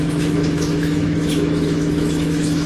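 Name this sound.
simmering sauce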